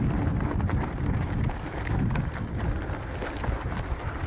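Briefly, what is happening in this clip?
Mountain bike riding fast down a rough rocky dirt trail: tyres crunching over stones and gravel, with a steady stream of sharp rattles and knocks from the jolting bike, over a low rumble of wind on the microphone.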